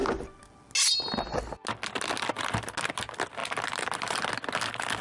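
Crinkly plastic toy packaging being pulled and torn open by hand: a dense run of crackles and rustles, with a short high squeak about a second in.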